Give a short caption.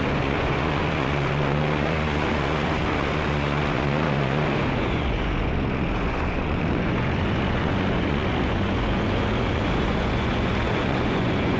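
Model airplane's motor and propeller, heard loud and close from the onboard camera, running at a steady pitch.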